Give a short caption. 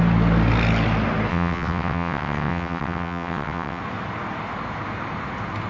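Steady outdoor traffic noise.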